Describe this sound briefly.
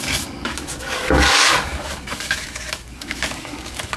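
Hands pressing, pulling and rubbing blue painter's tape onto watercolour paper, with small crackles and ticks.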